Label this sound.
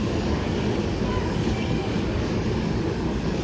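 subway train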